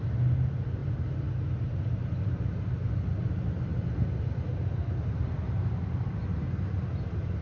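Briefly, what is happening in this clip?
Steady low rumble of motor vehicles, even throughout with no distinct events.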